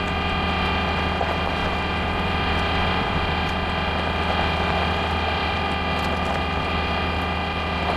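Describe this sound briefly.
A steady droning hum made of several held tones.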